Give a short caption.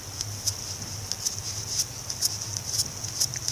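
Fingers swiping and tapping on a tablet's touchscreen.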